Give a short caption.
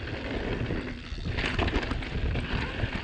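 Mountain bike descending a dusty dirt trail at speed: wind buffeting the action camera's microphone, tyres rolling on loose dirt, and frequent rattles and knocks from the bike over bumps.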